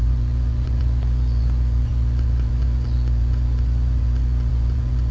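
Steady low electrical hum with a buzzy stack of overtones, with faint scattered clicks over it.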